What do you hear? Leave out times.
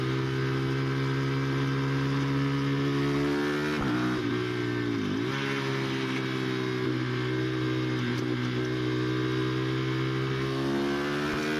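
A 2016 KTM Duke 390's single-cylinder engine through a de-catted exhaust, running hard on the road: its pitch climbs and drops back over and over as it is shifted up through the gears with a quickshifter and eased off for bends, with wind rushing over the microphone throughout.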